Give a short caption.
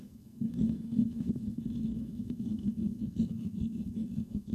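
Fingertips scratching and rubbing directly on a microphone's metal mesh grille, giving a dense, muffled, crackly scratching that swells and eases in waves.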